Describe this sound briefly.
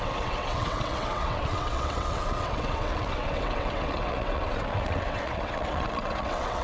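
Sur-Ron Light Bee electric dirt bike ridden over a rough dirt trail: the whine of its electric motor and chain drive, under wind buffeting the microphone and the rattle of the bike over the ground.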